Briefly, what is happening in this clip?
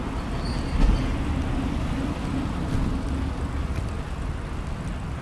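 Steady rumble of road traffic, with a couple of short knocks.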